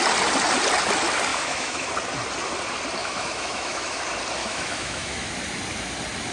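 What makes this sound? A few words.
stream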